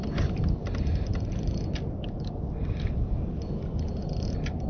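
A steady low rumble with scattered light clicks and rattles from handled fishing gear.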